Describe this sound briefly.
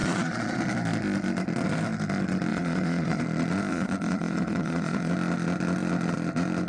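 Rally car engine driven hard, its pitch climbing and dropping again and again through gear changes and lifts.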